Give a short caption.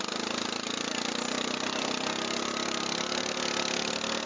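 Arctic Cat 250 ATV engine running steadily while towing two snowboarders on ropes, its pitch shifting slightly now and then.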